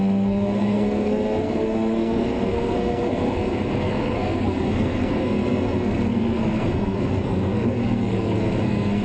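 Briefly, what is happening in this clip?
BMW E36 M3's 3.0-litre straight-six engine running hard under load, heard from inside the cabin. The engine note holds high and climbs slowly.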